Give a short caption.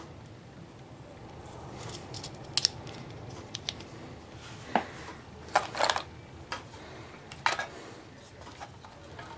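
Small items being handled and set down on and around a metal storage tin.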